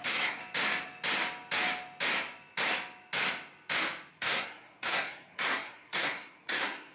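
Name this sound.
hammer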